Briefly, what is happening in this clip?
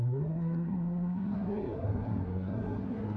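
Five-cylinder turbo engine of a heavily tuned VW Golf 7 R pulling at full throttle, heard from inside the cabin.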